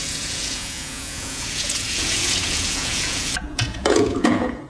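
Tap water running steadily into a stainless steel pot in a sink. Near the end it stops, and the pot's glass lid with its steel rim is set on with a few clinks.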